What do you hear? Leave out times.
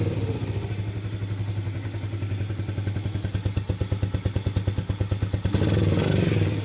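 Yamaha Krypton two-stroke underbone motorcycle engine idling just after starting, with a fast even beat.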